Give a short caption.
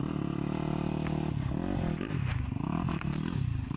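Yamaha YZ250 two-stroke motocross bike's engine revving up and falling back again and again as the bike rides across a wet dirt track.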